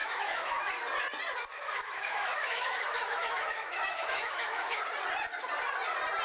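Rusty iron railroad spikes being handled and set onto a pile, with a few light clinks and scrapes of iron on iron, over a steady background murmur of onlookers.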